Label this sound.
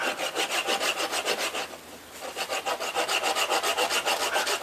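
crow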